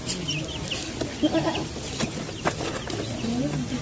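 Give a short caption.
A goat bleating.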